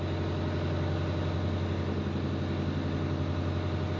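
A sailing yacht's engine running steadily, heard from inside the cabin as an even low drone.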